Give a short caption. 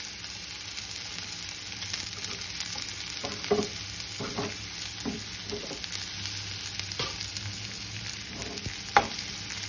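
Sliced garlic and shallots sizzling steadily in hot oil, stirred with a wooden spatula.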